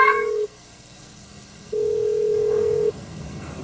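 A telephone line tone at one steady pitch, sounding in spells of about a second with pauses of about the same length. The tail of a shrill cry fades out at the very start.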